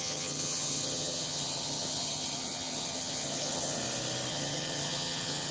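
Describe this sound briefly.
Miniature live-steam traction engine running steadily at high speed.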